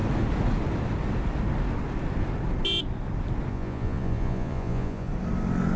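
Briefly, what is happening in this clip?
Motorcycle riding at road speed: the engine running under heavy wind rush on the microphone.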